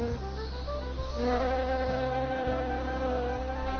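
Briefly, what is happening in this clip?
Honeybee buzzing at a flower.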